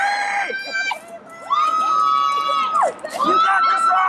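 Spectators shouting high-pitched cheers of encouragement to passing runners. A short yell comes first, then one long held shout of over a second, then more yelling near the end.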